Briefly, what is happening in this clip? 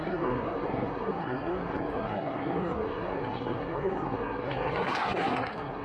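A steady rushing background from the high river.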